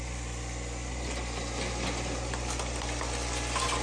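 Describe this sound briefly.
John Deere subcompact tractor's diesel engine running steadily while it pulls a homemade roller crimper through thick vegetation.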